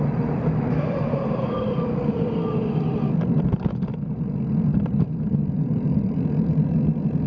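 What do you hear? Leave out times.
Steady rush of wind on the microphone of a bicycle-mounted action camera while riding, mixed with road noise.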